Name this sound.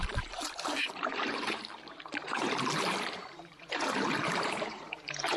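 paddling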